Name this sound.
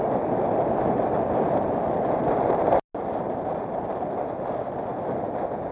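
motorcycle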